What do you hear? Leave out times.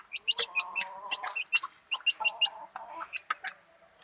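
Young chickens giving soft, repeated clucks while they feed, with many quick sharp taps of beaks pecking grain from a plastic feeder tray.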